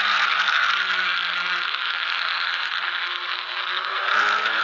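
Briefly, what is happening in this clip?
Sport motorcycle engine heard from the rider's seat with strong wind rush.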